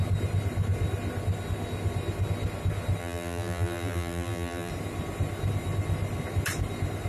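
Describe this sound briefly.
Steady low rumble of a WDG4D diesel locomotive running, heard from inside the locomotive.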